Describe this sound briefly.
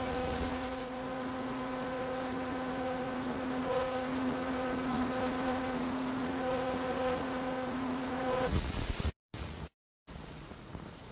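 Aircraft engine drone with wind noise: a steady pitched hum over a hiss.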